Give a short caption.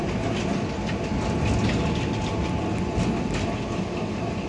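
Tram running along its track, heard from inside the car: a steady rumble of wheels on rails with a constant high whine over it, and a few light clicks.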